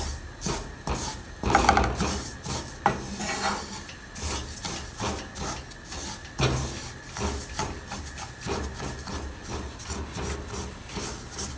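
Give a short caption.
Wooden spatula stirring and scraping sesame seeds around a dry nonstick frying pan as they are toasted: a steady run of short raspy strokes.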